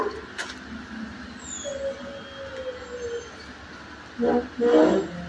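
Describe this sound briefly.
Dog vocalising.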